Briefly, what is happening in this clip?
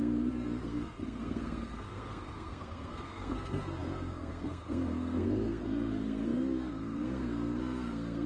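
Dirt bike engine revving up and down with the throttle while being ridden.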